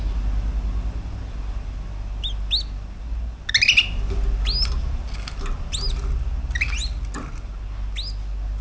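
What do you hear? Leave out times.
Three-month-old male canary singing.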